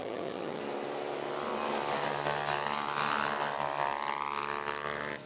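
Engines of two racing quad ATVs revving hard, the pitch and loudness climbing toward the middle. The sound drops off suddenly near the end.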